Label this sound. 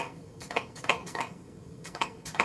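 clicks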